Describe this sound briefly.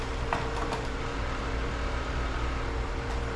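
A steady machine hum, with a few light clicks and rustles as small metal parts and their packet are handled.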